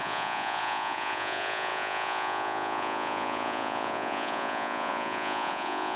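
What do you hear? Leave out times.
Formula Offroad race car's engine running at high revs, its pitch rising and falling repeatedly as the throttle is worked.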